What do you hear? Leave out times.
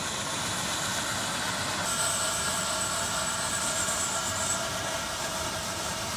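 Steam cog-railway locomotive running with a steady rushing noise.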